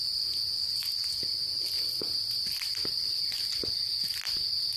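Insects trilling steadily at one high pitch, with footsteps and small crunches on the trail scattered through it and one sharper snap near the end.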